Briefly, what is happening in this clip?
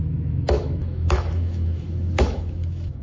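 Hatchet chopping and splitting firewood into kindling: a long series of sharp, irregularly spaced wooden chops and cracks.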